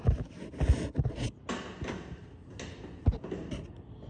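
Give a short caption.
Aluminum trailer ramp gate being swung up and latched: a string of sharp metal knocks and clanks with scraping and handling noise between them.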